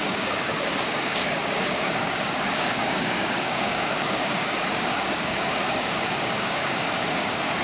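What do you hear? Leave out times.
Steady rush of river water flowing over a rocky bed.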